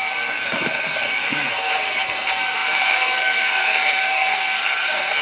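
Small electric motor running with a steady whine at several fixed pitches.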